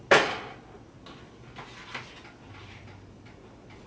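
Cookware handled on an electric stove: one sharp clank about a third of a second in, then a few light taps and clicks.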